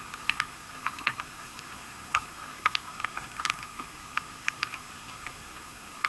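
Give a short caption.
Scattered raindrops striking the car's windshield and roof, heard from inside the car.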